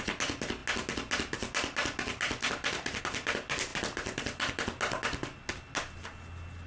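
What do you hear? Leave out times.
Tarot cards being shuffled by hand.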